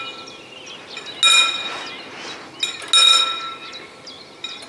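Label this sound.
crossing bell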